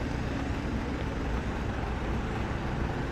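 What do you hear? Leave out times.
Road traffic passing on a wet road: vehicles going by with tyre swish on the wet asphalt over a steady low rumble.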